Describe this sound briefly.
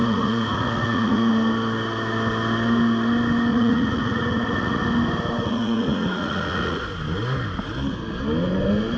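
A 1994 Tiger Shark 640 jet ski's two-stroke twin engine running hard at speed with a steady pitch. Several times the pitch briefly sags and climbs back.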